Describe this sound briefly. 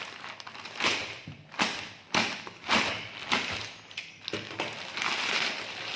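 A plastic courier mailer being slit with a box cutter and torn open by hand.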